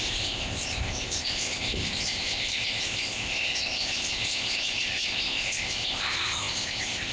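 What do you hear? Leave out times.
Many small songbirds chirping and calling all around in a dense, steady chorus.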